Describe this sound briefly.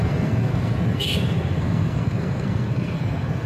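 Steady rumble of street traffic.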